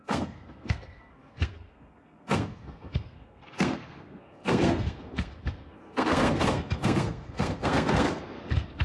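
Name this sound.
fireworks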